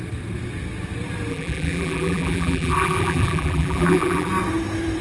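Race car engines running, their pitch wavering up and down as they are revved, growing a little louder about one and a half seconds in, with some wind on the microphone.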